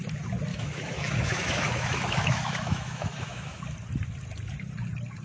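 Added background soundtrack: a steady low hum under a soft, even rushing noise, with faint small clicks scattered through it.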